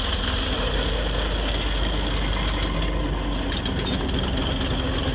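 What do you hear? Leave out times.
Vintage tractor engines running one after another.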